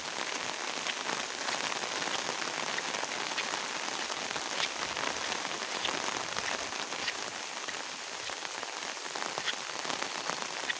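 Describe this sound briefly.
Steady rain falling, with many close, sharp drop hits on a fabric umbrella overhead.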